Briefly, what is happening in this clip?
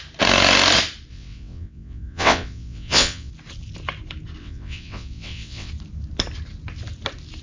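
Power impact tool hammering in about five short bursts.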